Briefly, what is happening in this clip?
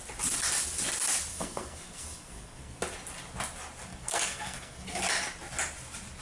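Trading-card pack wrappers crinkling and being torn open.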